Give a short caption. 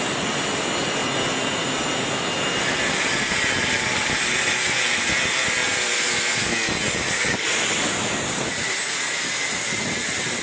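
A 125 mm angle grinder cutting into the steel of a railroad track rail: a steady high whine with the hiss of the disc biting the metal.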